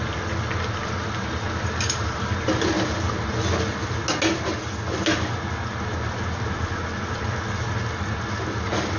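Beef broth simmering and bubbling in a stainless steel stockpot while a utensil stirs it, knocking sharply against the pot a few times, loudest about four and five seconds in.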